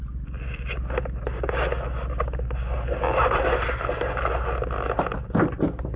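Splashing and scraping as someone moves through shallow stream water in a stone culvert, with a few sharp knocks about two-thirds of the way in, over a steady low rush of the stream.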